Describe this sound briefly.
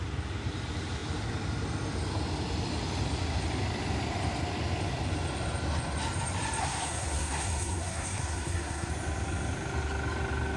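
Diesel railcar train rolling slowly into a station loop track: a low engine drone that grows louder as it draws near.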